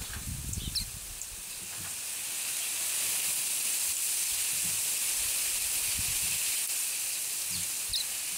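Outdoor breeze: a hiss of wind through foliage that swells and fades, with low buffeting rumbles on the microphone in the first second. A few short, high bird chirps come, one about a second in and one near the end.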